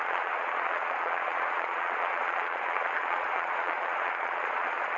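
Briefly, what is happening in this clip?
Shallow mountain stream running over boulders and small cascades: a steady, even rush of water.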